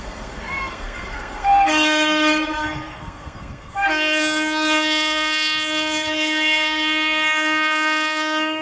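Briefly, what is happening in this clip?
Indian Railways WAP-4 electric locomotive sounding its air horn as it approaches at speed. There are short blasts.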